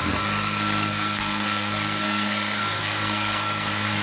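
Hart HPGC011 20V battery-powered pressurized cleaner running steadily: the pump motor hums under the hiss of its water jet spraying onto a grate in a stainless steel sink.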